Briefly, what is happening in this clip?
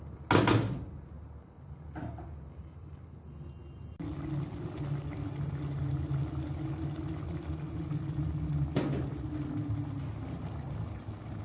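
Oyster sauce and water poured into a stainless steel pot of chicken and peppers, which is stirred with a wooden spatula: scattered sharp knocks and clatters against the pot.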